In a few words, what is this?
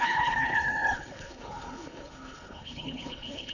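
rooster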